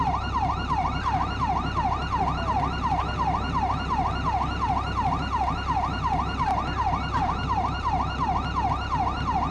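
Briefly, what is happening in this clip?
LAPD police siren in yelp mode.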